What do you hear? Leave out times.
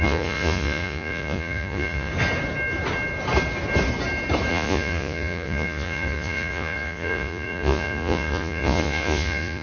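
Freight train of tank cars and autorack cars rolling past at low speed, its wheels clacking irregularly over rail joints. A steady high tone runs underneath throughout.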